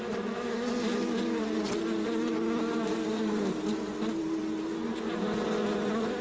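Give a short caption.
A swarm of bees buzzing: many overlapping wavering hums that run steadily, with a bee swelling louder now and then as it passes close.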